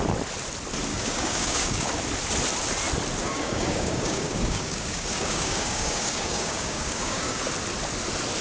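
Water rushing down a raft water slide, with wind buffeting the microphone as the raft speeds through the curves: a loud, steady rushing noise throughout.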